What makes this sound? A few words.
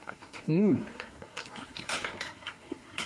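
noodle slurping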